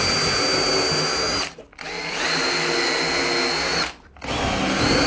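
Cordless drill-driver with a small twist bit boring holes through a wooden roof batten: three runs of a steady, high motor whine with short stops between them, the second spinning up gradually at its start.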